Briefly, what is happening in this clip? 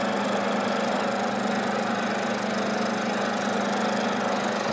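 Bridgeport vertical milling machine running, with an end mill cutting along the side of a metal locomotive crosshead held in the vise.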